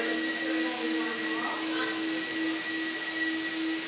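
A steady low hum with a thin, high steady whine above it, swelling and dipping slightly in loudness.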